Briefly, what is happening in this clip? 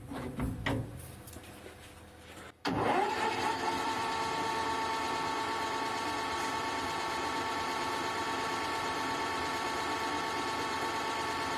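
Small metal lathe running, turning a large steel workpiece with a positive-rake carbide insert.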